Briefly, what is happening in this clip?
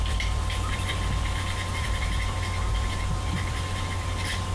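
Craft knife blade scraping a pencil's graphite lead in short strokes to taper it.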